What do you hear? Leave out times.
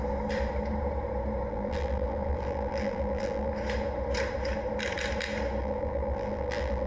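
Rapid, dense crackle of gunfire during a street battle around tanks.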